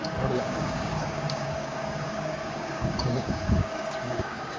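Steady fan-like hum with a thin steady whine that stops about four and a half seconds in. A few dull knocks a little past three seconds in, as a scooter's starter motor is handled and worked loose from its mounting.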